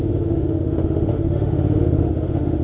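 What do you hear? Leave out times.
Honda NC700 motorcycle's 670 cc parallel-twin engine running steadily while riding a dirt road, with clatter from the rough surface.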